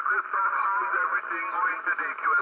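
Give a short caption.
A distant operator's voice on single-sideband, played from a Yaesu FT-840 HF transceiver's speaker. It is continuous talk, thin and narrow like a telephone, as received over shortwave.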